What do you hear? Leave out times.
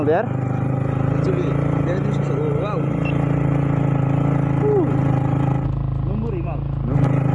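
Yamaha MT-15's single-cylinder engine running at a steady speed under way on a rough dirt road.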